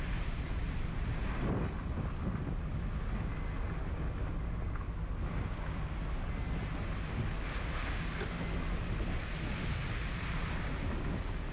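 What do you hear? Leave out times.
Heavy wind noise on the microphone from a car moving through tropical-storm rain, with the car's engine and tyres on the wet road running underneath.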